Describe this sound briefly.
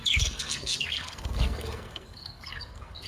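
A flock of budgerigars chattering in bursts of warbling chirps and squawks, with a few short low thumps.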